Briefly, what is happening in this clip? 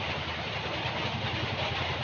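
A small engine idling steadily, a low, rapid throb.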